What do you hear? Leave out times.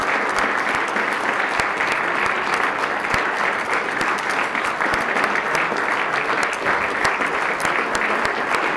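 A large crowd applauding.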